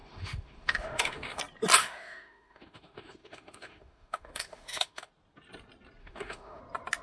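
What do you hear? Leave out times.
Shotgun cartridges being handled: a string of small clicks and rattles.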